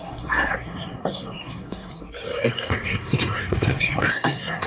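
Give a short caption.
Short-handled hoe chopping into dry, stony soil.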